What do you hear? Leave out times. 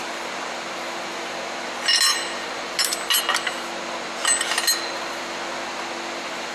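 Metal clinks and knocks of a ring spanner working the nut of a cylinder-liner puller on a Scania DC12 engine block, in irregular bursts as the liner is drawn out.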